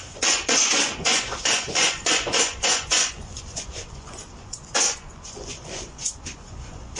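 Pneumatic nail gun firing into asphalt roofing shingles on a wooden roof: a quick run of about a dozen sharp shots, roughly three a second, then a single loud shot about four and a half seconds in and two lighter ones near the end.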